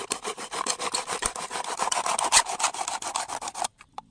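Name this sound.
machete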